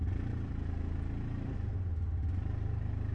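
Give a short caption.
Side-by-side UTV engine running steadily at low speed as it creeps forward.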